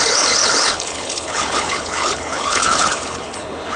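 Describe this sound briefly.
Wltoys 12428-B 1/12-scale RC buggy's electric motor whining as it drives through a shallow, rocky stream, with repeated surges of water splashing and spraying off its wheels.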